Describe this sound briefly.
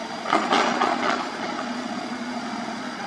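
Hyundai 220 hydraulic excavator's diesel engine running steadily, with scattered metallic clanks and rattles from the machine at work, including one sharp, loud knock late on.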